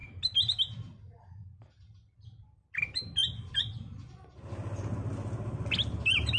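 Ruby-throated bulbul (kutilang emas) singing: three short phrases of quick, bright chirping notes, the last the longest. A low steady hum comes in from about four and a half seconds in.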